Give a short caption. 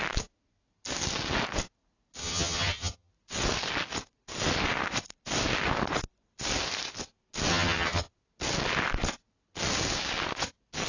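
Fingers pressing into a bubbly green foam slime, each press giving a loud burst of crackling from its foamy surface.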